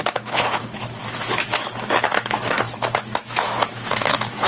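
Scissors cutting through paper in irregular snips, with paper rustling and crinkling as the sheets are handled and turned.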